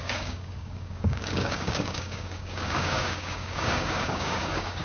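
Rustling and handling noises with a couple of light knocks as pieces of jewelry are handled between items, over a low steady hum.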